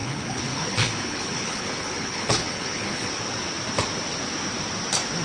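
Four sharp knocks, one about every one and a half seconds, over a steady high-pitched whine.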